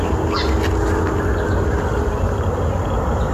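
A flying insect buzzing faintly for about two seconds over a low outdoor rumble, with a few brief high chirps near the start.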